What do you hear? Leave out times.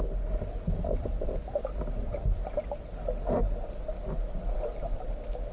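Underwater sound picked up through a camera housing.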